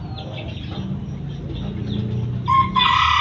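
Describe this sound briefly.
Roosters crowing.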